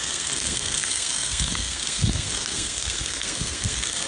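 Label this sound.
campfire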